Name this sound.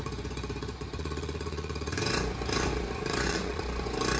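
motorcycle engine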